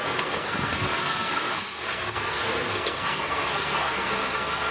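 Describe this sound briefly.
Steady running noise of an automatic food packaging line.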